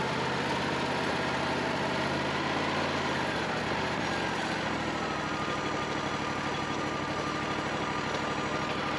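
Wood-Mizer LT40 portable sawmill's engine running steadily, its note dropping lower about halfway through. A single click comes near the middle.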